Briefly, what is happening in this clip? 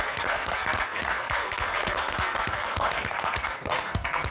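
Studio audience applauding.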